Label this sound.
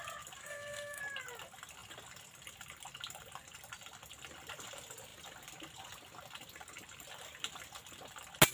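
air rifle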